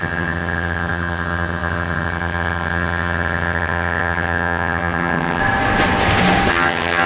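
Horror-film score: a sustained drone of several held tones over a steady low hum, slowly getting louder. A run of sharp knocks comes in near the end.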